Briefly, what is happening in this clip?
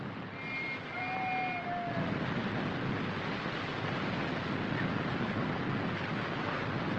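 Rushing water of a waterfall in spate in a rocky gully, a loud steady wash that swells and fades.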